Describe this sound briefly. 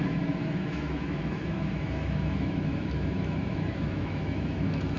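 Steady low rumble and hum inside a Schindler hydraulic elevator cab.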